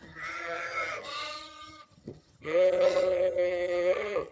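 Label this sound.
sheep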